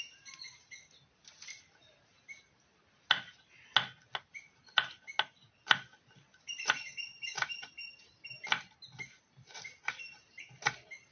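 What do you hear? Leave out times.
Kitchen knife chopping on a wooden cutting board: irregular sharp taps as onion and green chillies are cut.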